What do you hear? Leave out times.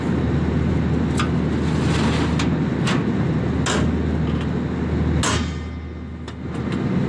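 Hand work on a sheet-metal duct access panel.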